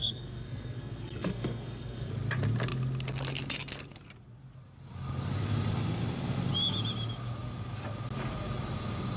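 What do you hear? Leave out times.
Street traffic with vehicle engines running steadily, broken by short high whistle blasts.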